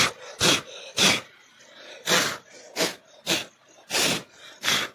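Someone blowing short, hard puffs of breath onto a freshly ash-baked flatbread to blow the ash and dust off it, about eight puffs at uneven intervals.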